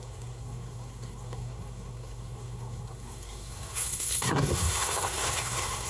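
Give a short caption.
Korean pancake batter frying in a hot pan.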